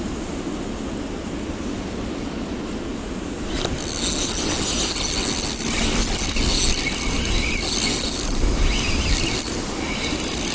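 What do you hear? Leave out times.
Fishing reel being cranked.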